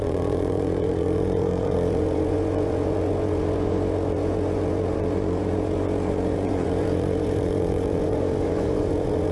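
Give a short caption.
Go-kart engine heard from onboard, running at high revs.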